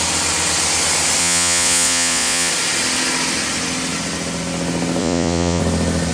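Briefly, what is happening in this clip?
Diesel passenger trains at a station platform.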